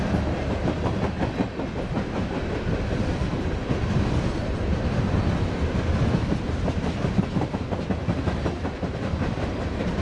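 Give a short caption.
Loaded coal cars of a long freight train rolling past: steady noise of steel wheels on the rails, with occasional clicks as wheels cross rail joints.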